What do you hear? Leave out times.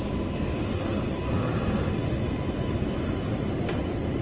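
Kawasaki R188 subway car running along the track, heard from on board: a steady rumble of wheels on rail with faint thin tones drifting in and out.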